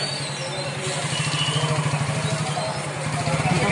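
A vehicle engine running steadily, a low pulsing drone that grows louder from about a second in, with voices in the background.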